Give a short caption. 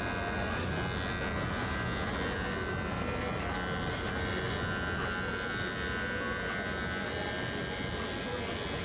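Electric animal hair clippers buzzing steadily while clipping the fur around a dog's ear, ahead of treating its outer-ear infection.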